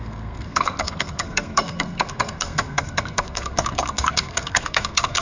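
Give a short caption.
Small wire whisk beating an egg in a ceramic bowl.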